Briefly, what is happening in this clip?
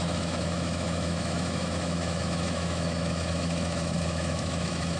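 Kubota DC-105X combine harvester running steadily while cutting rice, a low engine hum under a haze of machinery noise, growing fainter as it moves away.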